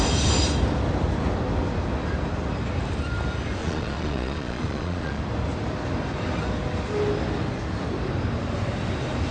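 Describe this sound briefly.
A freight train of autorack cars rolling past on a curve, with a steady rumble of wheels on rail.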